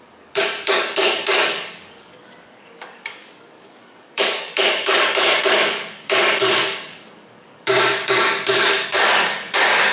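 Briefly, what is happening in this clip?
Hammer striking a seal driver to drive a new axle seal into a Ford Crown Victoria's rear axle housing. Three runs of quick blows, five or six strikes each, each strike ringing briefly with a metallic tone.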